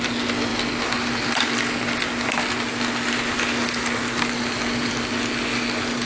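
HO-scale model train rolling past on the layout's track: a steady electric hum with the rattly rumble of small wheels on rail, and two sharp clicks a little after one and two seconds in.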